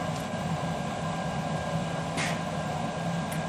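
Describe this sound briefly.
A steady mechanical hum with a low drone and a few higher steady tones.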